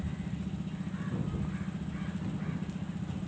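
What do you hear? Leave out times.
A motor running steadily, a low hum with a fast, even pulse.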